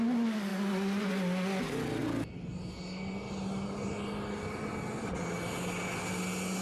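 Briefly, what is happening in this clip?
Rally cars driven flat out on gravel, engines revving hard with repeated quick rises and drops in pitch as they shift gears and brake for corners.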